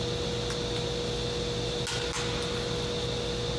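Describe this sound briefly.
Steady drone of a powder-coating booth's exhaust fan, with a held hum.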